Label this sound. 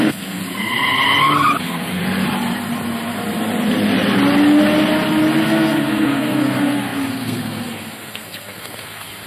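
car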